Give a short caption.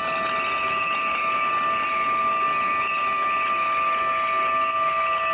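A steady high-pitched horn sounds without a break during a ship launch, over a continuous rushing noise as the newly built ship slides down the slipway into the water.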